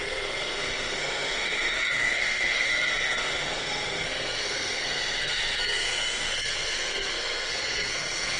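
Electric rotary polisher running steadily with a whine as its buffing pad works polish over an aluminum pontoon tube.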